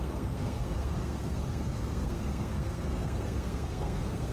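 Steady low rumble of a semi-truck, heard from inside its cab.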